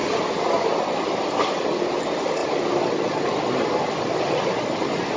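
Steady background din of a hawker centre food court, with a faint click about one and a half seconds in.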